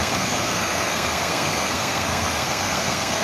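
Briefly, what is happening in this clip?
Steady rushing of water from a small forest stream running over little cascades.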